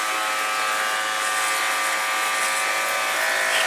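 A 12-volt DC motorcycle-wash pump runs steadily with a pitched whine, over the hiss of its water jet spraying from a spray gun onto a motorcycle. The pump's pitch shifts a little just before the end.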